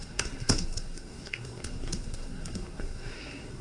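Someone typing on a computer keyboard: faint key clicks at an uneven pace.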